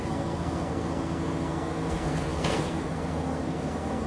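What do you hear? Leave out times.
Interior sound of an Alexander Dennis Enviro400 double-decker bus: the diesel engine idles low at a stop.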